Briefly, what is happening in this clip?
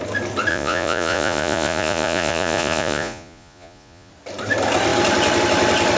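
Electric sewing machine stitching fabric.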